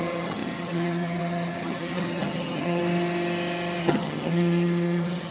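Hydraulic briquetting press for metal chips running: a steady hum that comes and goes in stretches of a second or two as the press cycles, with a few sharp metallic clanks, the loudest about three and a half seconds in.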